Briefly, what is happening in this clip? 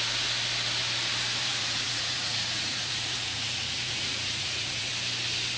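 Steady hiss of a waterfall pouring over a rock ledge into a wooded gorge, with a low steady hum underneath.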